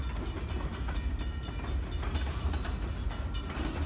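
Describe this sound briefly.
Freight train's open-top hopper cars rolling past close by: a steady, loud low rumble and rattle of steel wheels on the rails, with no let-up.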